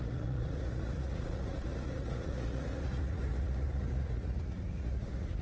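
Yamaha Serow 250's air-cooled single-cylinder engine running at a steady cruise under wind and road noise. Its note drops lower about halfway through.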